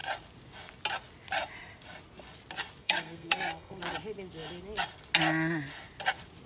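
Metal tongs scraping and clicking against a metal frying pan in repeated, irregular strokes as wild tea buds are tossed and stirred while dry-roasting over a fire, kept moving so they don't scorch. A short low hum of a voice comes in about three and a half to five and a half seconds in.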